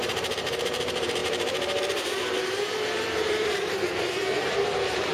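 A full grid of superbike racing motorcycles revving hard and pulling away from a standing race start. It is a loud, dense mass of high-revving engines whose pitches waver and climb over one another.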